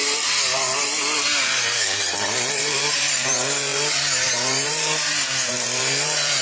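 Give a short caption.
Gas-powered brush cutter running at high throttle while cutting tall grass.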